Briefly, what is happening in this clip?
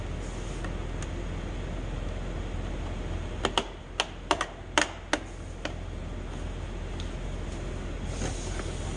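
Sharp plastic clicks as the rubber window seal and its clips are pried out of a BMW X7 rear door frame with a plastic trim tool: a few single clicks.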